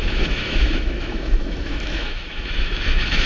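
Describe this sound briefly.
Wind buffeting a helmet-mounted camera's microphone at skiing speed, a steady low rumble, with the hiss of skis sliding on packed snow swelling and fading several times as the skier turns.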